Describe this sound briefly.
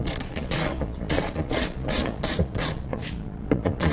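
Hand ratchet with a 10 mm socket clicking in repeated runs as it backs out the bolt holding an antenna amplifier module.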